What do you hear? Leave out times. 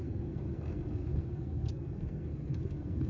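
Car driving on a rough dirt road, heard from inside the cabin: a steady low rumble of engine and tyres, with a few brief knocks from bumps.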